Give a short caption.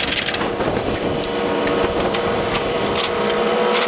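Truck engine running steadily.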